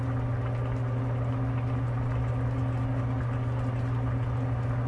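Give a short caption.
Beef and vegetable soup bubbling at a boil in a wide pan, over a strong steady low hum.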